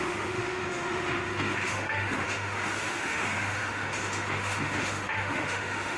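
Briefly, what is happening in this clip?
Belt-driven paper plate making machine running: a steady motor hum.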